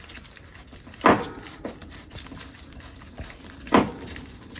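Hand screwdriver turning a screw out of a plastic thermostat base plate, with faint scraping clicks as it turns, and two sharper clicks about half a second in and near the end.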